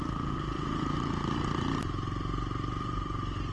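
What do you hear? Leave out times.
Motorcycle engine running steadily under way, with a low, uneven rumble and a steady whine.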